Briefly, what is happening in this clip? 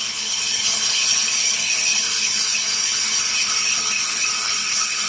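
Die grinder spinning a grit abrasive bit against the cast-aluminum exhaust port of an LS cylinder head: a steady high whine with a grinding rasp, held evenly throughout.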